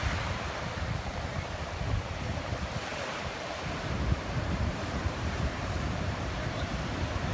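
Ocean surf breaking and washing through shallow water, with wind buffeting the microphone in an uneven low rumble.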